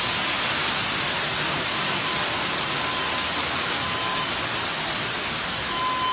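Water gushing steadily from a burst pipe and pouring through the ceiling into a flooded house after a hard freeze. A faint high beep sounds now and then.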